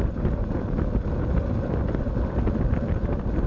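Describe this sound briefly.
Steady wind rush on the microphone of a camera on a track bike at racing speed, over the hum of the tyres on the wooden velodrome track.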